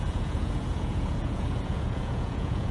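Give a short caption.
Loud, steady rumbling noise beside a burning DAF XF semi-trailer truck.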